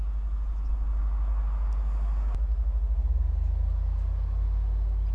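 Deep, steady rumble of Merkava tanks' diesel engines running, with a single sharp click about two and a half seconds in.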